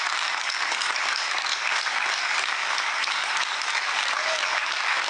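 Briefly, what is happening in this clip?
Audience applauding steadily in a large hall, a dense unbroken clapping, with a few short calls from the crowd now and then above it.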